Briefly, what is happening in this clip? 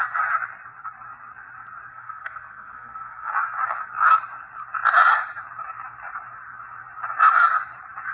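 Spirit box (ghost box) output.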